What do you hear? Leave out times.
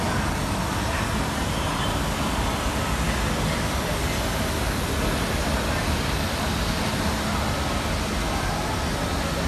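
Steady ambient noise of an airport terminal: an even, unbroken rush with no single sound standing out.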